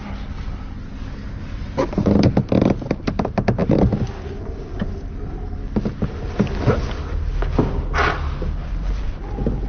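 Hands working on a car's plastic door trim: scattered clicks and knocks, with a few louder scraping rustles of plastic being handled.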